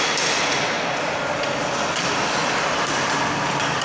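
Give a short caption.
Ice-rink game ambience echoing in a large hall: scattered clacks of sticks on the puck and the ice, with players' feet scuffing the ice.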